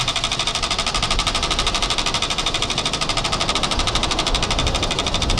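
Rapid, even mechanical clatter of about a dozen clicks a second, like a small machine running, which plays while scrambled text decodes.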